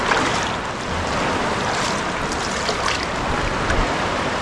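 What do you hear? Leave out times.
Sea kayak paddling.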